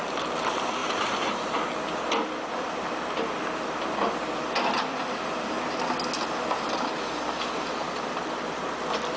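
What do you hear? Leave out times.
New Holland backhoe loader working its bucket in rocky soil: the diesel engine and hydraulics run steadily under a constant clatter.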